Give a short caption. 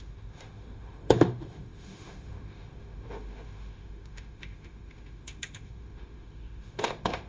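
Clicks, taps and small knocks of miniature furniture being handled and set down: a black metal-framed bar counter and metal-legged stools with wooden seats. Single knocks are scattered through.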